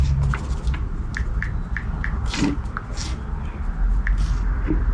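Light, irregular clicks of a phone's touchscreen keyboard as a text message is typed.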